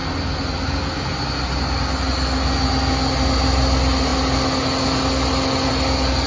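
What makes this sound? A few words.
car engine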